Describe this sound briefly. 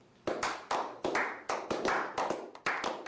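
A slow clap by a small group of men.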